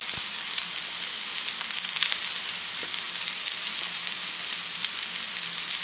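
Skillet hash of diced Spam, fingerling potatoes, peppers and onions with an egg frying in it, giving a steady sizzle with many small crackling pops. A faint low hum runs underneath.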